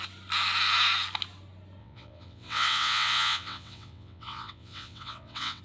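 Clockwork mechanism of a plastic wind-up fish toy being wound by its key: two long rasping turns about a second and two and a half seconds in, then several short ones near the end. The toy is wound but does not run.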